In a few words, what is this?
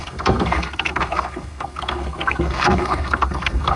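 boat hull water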